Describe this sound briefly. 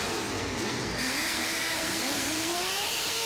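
Several sport motorcycle engines revving hard and very loud, their pitch rising and falling again and again as the bikes are ridden in stunts.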